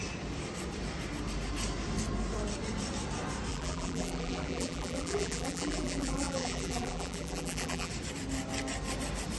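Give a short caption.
Dip-powder coated fingernails being filed by hand, a steady rubbing rasp that goes on without a break.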